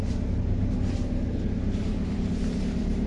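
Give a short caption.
ER2R electric multiple unit running alongside a platform, wheels rumbling with high-pitched squeals. After a sudden cut, a steady low hum of the standing train's machinery is heard from inside the car.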